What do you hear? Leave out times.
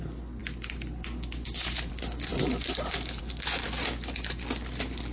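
Plastic packaging being crinkled and handled, a quick run of many small, irregular crackles.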